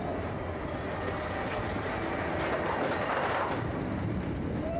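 Roller coaster train rattling and rumbling along its steel track as it rides, swelling louder for a moment about three seconds in.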